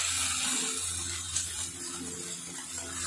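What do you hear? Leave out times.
Beef steaks sizzling in a little olive oil on a very hot ridged grill pan as they are seared and turned over with tongs.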